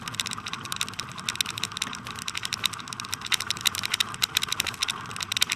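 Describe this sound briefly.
Bicycle ride on a packed-snow road, heard through a bike-mounted camera: steady tyre and wind noise with a constant dense clicking and rattling, the jolts of a camera that is not fixed firmly.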